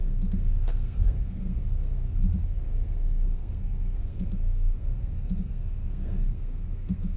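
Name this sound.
clicking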